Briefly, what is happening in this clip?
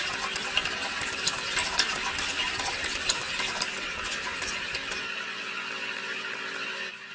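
Small DC motor of a homemade mini concrete mixer running with a steady whine.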